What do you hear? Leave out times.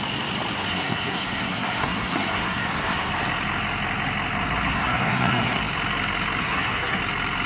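Ford pickup truck's engine running as it backs up through mud.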